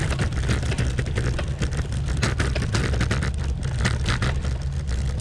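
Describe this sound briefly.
Bicycle riding hard over cobblestones (pavé): a constant heavy low rumble with dense, irregular clattering and rattling from the bike being shaken on the stones.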